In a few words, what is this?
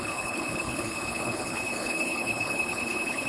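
lathe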